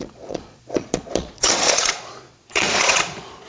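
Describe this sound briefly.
Milwaukee M18 FUEL 15-gauge cordless finish nailer driving nails into hardwood wall boards: five sharp shots in two groups.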